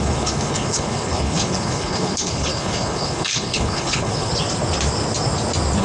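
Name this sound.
insects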